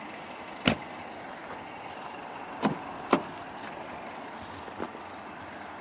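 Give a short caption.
A Mercedes-Benz E200's turbocharged four-cylinder engine idles steadily in the background. Over it come a few sharp clicks and knocks from handling the car.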